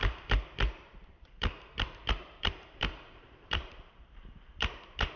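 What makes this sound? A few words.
paintball gun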